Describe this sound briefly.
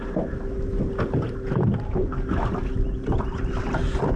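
Water slapping and knocking against a small fishing boat's hull.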